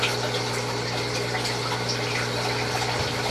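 Steady low hum with an even hiss over it, and a few faint light clicks.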